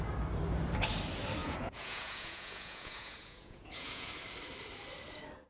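A child saying the pure 's' sound, a hissing 'sss' with no vowel added: a short one, then three longer stretched ones, the last two held for about a second and a half.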